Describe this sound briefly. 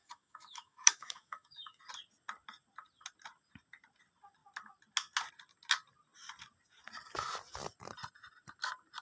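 Scattered clicks, taps and scrapes of hands handling small metal parts and copper wire on a homemade coil-and-capacitor stunner board.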